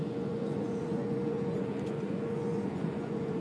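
Cabin noise inside an Airbus A320-211 on final approach, flaps extended: a steady rush of engine and airflow noise with a steady hum running through it.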